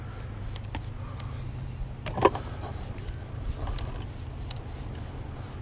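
Electric trolling motor humming steadily, with a sharp click a little before halfway and another near the end.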